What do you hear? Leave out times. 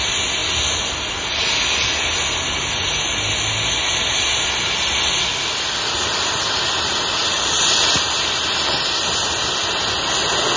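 Oxy-fuel cutting torch hissing steadily as its oxygen jet cuts through thick steel plate.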